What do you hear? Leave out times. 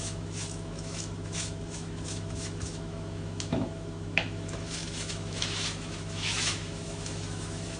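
Pastry brush stroking oil over cling film.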